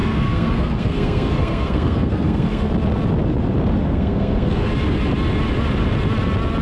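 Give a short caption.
KZ2 shifter kart's 125cc two-stroke engine at racing speed, its revs repeatedly climbing and dropping back with the gear changes.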